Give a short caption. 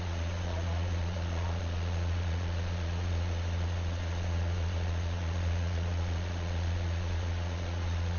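Steady, deep hum of a standing diesel passenger train idling at the platform.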